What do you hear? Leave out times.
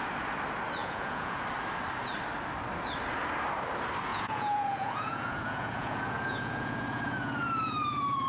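Fire apparatus sirens wailing on an emergency response. Each wail climbs quickly, holds briefly.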